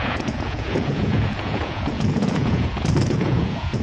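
Large aerial fireworks display going off in a dense barrage: overlapping booms with sharp crackles and pops on top.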